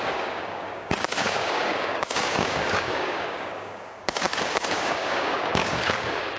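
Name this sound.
fireworks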